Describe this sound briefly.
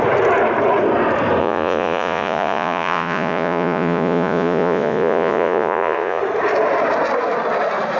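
Belgian Air Force F-16 Fighting Falcon's single jet engine running at high power through a display manoeuvre.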